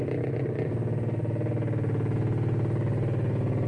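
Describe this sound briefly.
Tuned Honda Supra GTR 150 race bike's single-cylinder four-stroke engine running through an aftermarket racing muffler.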